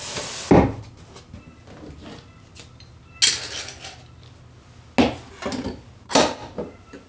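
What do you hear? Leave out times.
Steel F-clamps and an MDF board being handled on a wooden workbench: metal clamp parts clicking and clanking, the board scraping as it slides across the bench, and several sharp knocks as board and clamps are set down and tightened.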